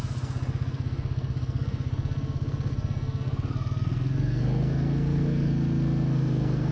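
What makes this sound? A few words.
motorcycle engine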